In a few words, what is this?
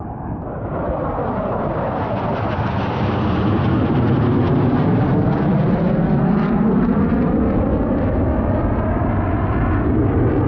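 jet aircraft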